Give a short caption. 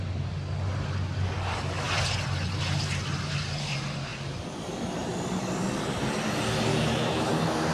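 Twin turboprop engines and propellers of an ATR 72 airliner running as it taxis in, a steady propeller drone with a high turbine whine.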